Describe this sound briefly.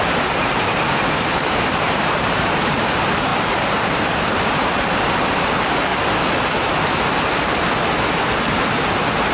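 Shallow stream running over stones in a riffle: a steady rushing of water.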